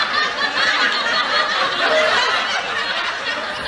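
A crowd of people laughing together, a dense, continuous laugh that cuts off abruptly near the end.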